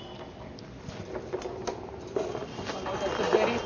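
Wire-mesh cage rattling and clinking as a man crawls into it, with a string of light knocks and clanks that are busiest in the second half.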